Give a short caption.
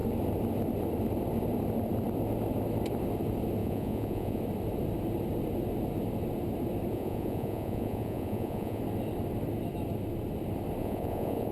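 Steady loud drone of a Beechcraft King Air's twin PT6A turboprop engines and propellers, heard inside the cockpit.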